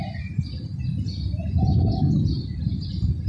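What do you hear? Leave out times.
Small birds chirping continuously and a dove cooing several times, over a steady low rumble.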